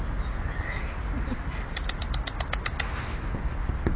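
A red squirrel's claws clicking on wooden boards as it moves: a quick run of about ten sharp clicks about two seconds in, over a low rumble.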